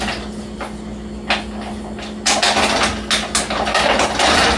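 Plastic pouch of BBQ jackfruit crinkling and rustling as it is squeezed out into a hot, dry skillet, with a few light clicks at first and denser, busier handling noise through the second half.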